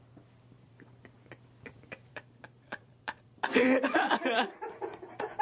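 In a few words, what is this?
voices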